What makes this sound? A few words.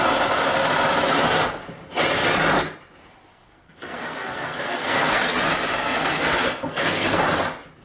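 drill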